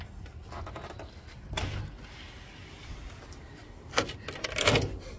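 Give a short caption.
A sliding window and its screen frame being handled: low rustling.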